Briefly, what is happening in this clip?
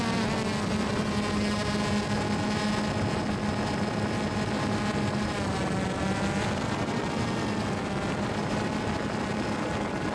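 Small multirotor drone's motors and propellers buzzing steadily, close and loud.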